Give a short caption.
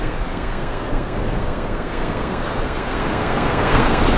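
Surf breaking on a sandy beach.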